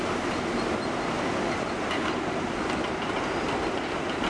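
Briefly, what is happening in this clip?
R62A subway train pulling into an elevated station and braking.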